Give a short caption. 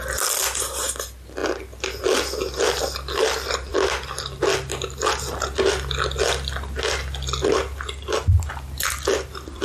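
Close-miked eating sounds: crunching a corn tortilla chip dipped in cheese sauce.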